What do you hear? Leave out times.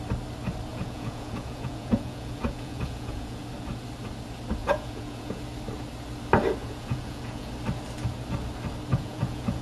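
Chef's knife mincing garlic on a wooden cutting board: quick runs of light knocks with a few louder chops, over a steady low hum.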